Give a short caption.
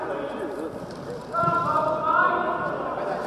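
Men's indistinct shouts and chatter in a large echoing indoor hall during a game of football.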